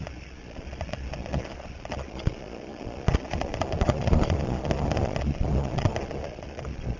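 Mountain bike rolling fast down a rough dirt singletrack: quick, irregular clicks and knocks from the bike rattling over bumps, over a low rumble that swells about halfway through.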